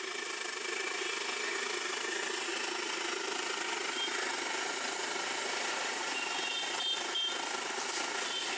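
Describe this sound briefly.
Hot oil sizzling and bubbling in a large iron kadai as banana slices deep-fry, over a steady mechanical hum.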